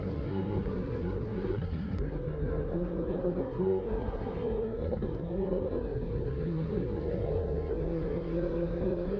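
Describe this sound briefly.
A 1000cc inline-four superbike engine under way, its pitch climbing slowly as it pulls and dropping back several times.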